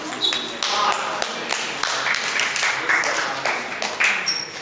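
Celluloid-type table tennis ball bouncing, a run of quick light clicks about three a second over the first two seconds, as the ball is brought back between points; voices in the hall follow.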